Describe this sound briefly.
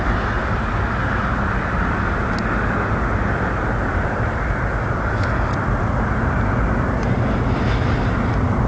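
Low, steady drone of the Lockheed C-130J Hercules' four turboprop engines as it approaches to land.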